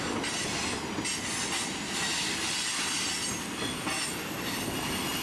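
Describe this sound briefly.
Freight train's steel-wheeled tank cars rolling past, with a steady rumble and clatter under thin high-pitched wheel squeal.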